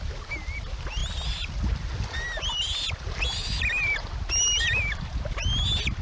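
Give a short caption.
Ospreys calling on the nest.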